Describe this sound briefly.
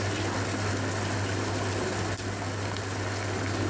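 Salted water at a rolling boil in a stainless steel pot, blanching borage leaves: a steady bubbling noise over a steady low hum.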